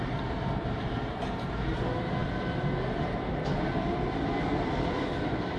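Steady rumble and hiss of an automated transport cart rolling along a smooth tunnel floor, heard from close by while moving, with faint steady whining tones over it.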